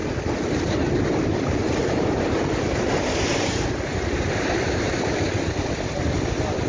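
Sea surf washing against shoreline rocks, with wind rumbling on the microphone. A brief hiss rises over it about three seconds in.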